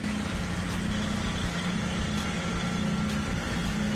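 Steady machine drone: a dense, even running noise with a low hum that shifts slightly in pitch, as of an engine or generator running.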